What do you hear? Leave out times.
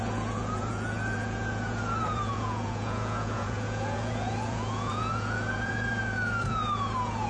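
Emergency vehicle siren wailing.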